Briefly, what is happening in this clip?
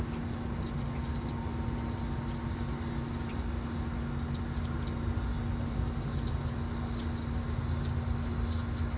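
Steady outdoor background sound: a constant low hum with a steady high-pitched buzz above it and a faint rumble.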